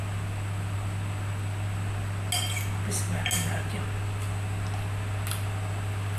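Metal spoon and fork clinking against a plate of noodles and rice, with two sharp clinks about two and a half and three and a half seconds in, then a few lighter taps.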